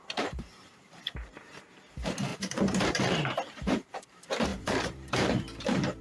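Kyocera multifunction laser printer being handled and turned around on its cloth-covered stand: a few light plastic clicks, then a run of rubbing, scraping and knocks from its casing as it is shifted.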